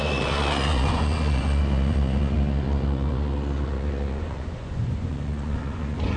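Traxxas X01 RC car's brushless electric motor whining at high speed, its pitch gliding as it runs across the lot, over a steady low rumble. The whine swells again near the end.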